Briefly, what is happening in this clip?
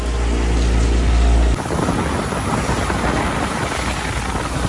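Wind buffeting the microphone over the rush of water along the hull of a sailboat under way.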